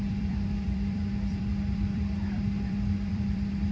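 Steady drone inside a parked airliner's cabin: the ventilation air running with a constant low hum and a fainter higher tone, unchanging throughout.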